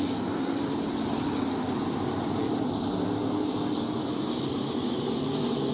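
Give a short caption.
A field of modified race cars running laps, their engines loud and continuous, rising and falling in pitch as the cars sweep past.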